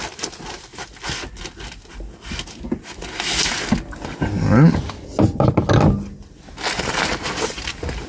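Paper or foil food wrapper crinkling and tearing as a burrito is unwrapped, with handling clicks and rustles throughout and two louder knocks about five seconds in.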